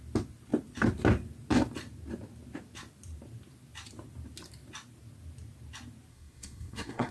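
Light clicks and knocks of small metal parts being handled: a copper-wire soldering tip and the metal barrel of an electric soldering iron as the tip is fitted. A cluster of knocks comes about a second in, then a quieter stretch, and another couple of knocks near the end.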